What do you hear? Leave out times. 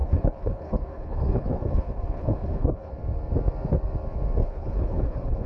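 Mercury outboard motor running steadily at speed, with wind buffeting the microphone and water rushing past the hull.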